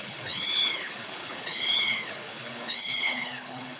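A cat meowing over and over: high-pitched meows that rise and fall in pitch, about one a second.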